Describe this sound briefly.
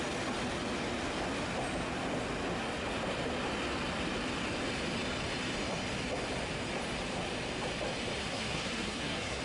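Heritage passenger coaches of an arriving train rolling past along the platform.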